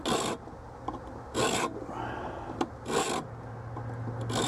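A small hand file rasping across the edge of an old steel file held in a vise, cutting the teeth of a homemade broach: four separate strokes, about one every second and a half.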